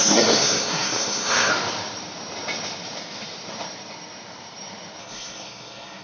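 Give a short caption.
Kolkata-Balurghat Express coaches running past on a curve, wheels rattling on the rails with short high-pitched squeals now and then.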